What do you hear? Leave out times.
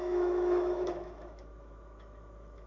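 Half-inch bowl gouge hollowing a spinning wooden box blank on a lathe: a continuous scraping cut made in repeated passes with short breaks.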